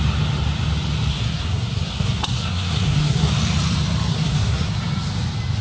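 Steady low rumble of background noise, with a single sharp click about two and a half seconds in.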